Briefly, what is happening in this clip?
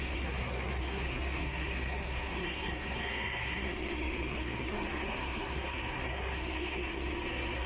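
Boat engine running steadily with a low rumble, heard from on board a small boat.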